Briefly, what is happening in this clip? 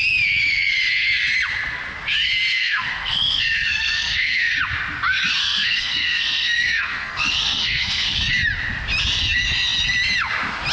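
A girl screaming in a string of long, high-pitched screams, most ending with a drop in pitch, as she rides an inner tube down an enclosed water-slide tube. Rushing water and the tube's rumble on the slide run low underneath.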